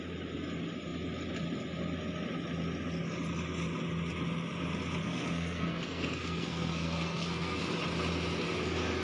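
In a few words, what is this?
combine harvester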